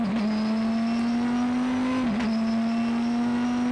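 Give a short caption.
Chrysler Viper GTS-R's 8.0-litre V10 race engine, heard from inside the cabin, pulling hard. Its pitch climbs through a run of quick upshifts.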